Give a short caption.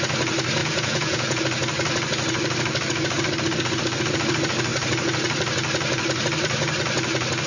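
Automated gantry handling machine running: a steady mechanical hum with an even hiss over it.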